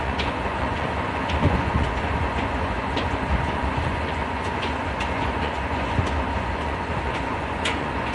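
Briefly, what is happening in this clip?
Diesel railcar engine running steadily at idle: a low rumble with a faint steady whine above it, and a few light knocks.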